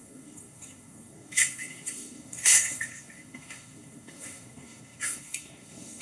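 A few sharp clicks and taps, the loudest about two and a half seconds in, over a faint steady low hum.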